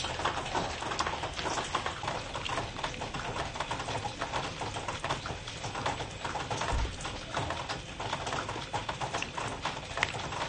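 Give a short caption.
Calico kitten licking a lickable cat treat squeezed from a tube: a steady run of rapid, small wet licking clicks.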